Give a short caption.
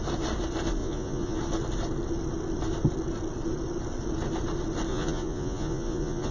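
Steady low hum in the room with faint rustling and a few light taps as a stick-mounted sign is worked into a deco mesh and ribbon wreath.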